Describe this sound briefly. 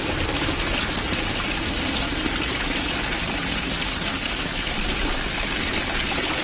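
Water fountain running: a steady splash and trickle of falling water.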